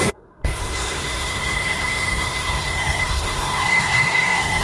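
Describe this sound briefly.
Dibea X10 Plus cordless stick vacuum running with a steady high motor whine over the rush of suction through a small attachment head.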